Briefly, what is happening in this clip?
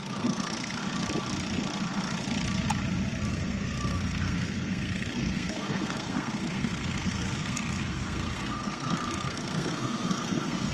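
A construction vehicle's backup alarm beeping repeatedly over a steady rumble of machinery and wind.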